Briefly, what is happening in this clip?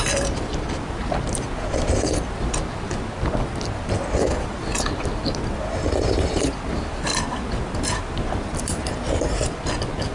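Close-miked eating.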